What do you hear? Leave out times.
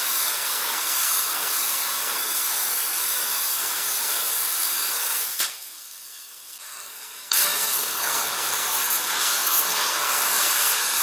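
Oxy-fuel gas welding torch (Donmet 132A micro) flame hissing steadily while welding a steel pipe.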